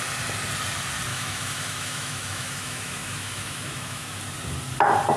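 Yogurt-marinated chicken drumsticks frying in a steel pot with a steady, even sizzle. About five seconds in, a metal spoon clanks sharply against the pot and rings briefly.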